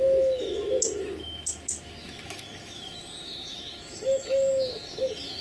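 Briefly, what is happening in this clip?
Garden birdsong: small songbirds chirping and warbling in high quick phrases.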